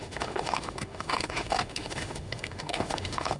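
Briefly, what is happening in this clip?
Cardboard shipping box being cut and pulled open by hand.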